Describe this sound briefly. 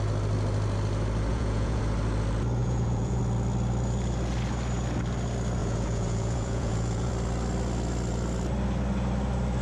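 Diesel engine of a crawler track loader running steadily as the machine works.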